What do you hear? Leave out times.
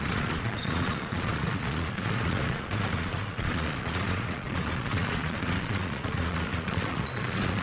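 Basketballs bouncing on a gym floor in a steady patter of dribbles, with brief high sneaker squeaks now and then.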